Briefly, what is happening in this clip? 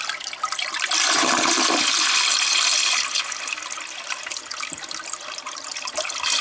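Flush toilet flushing.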